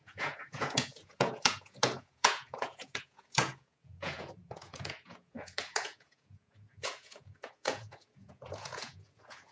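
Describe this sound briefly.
Packaging of a Panini Prime hockey card box being torn open and handled.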